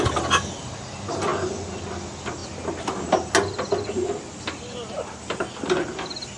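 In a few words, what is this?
lawn tractor engine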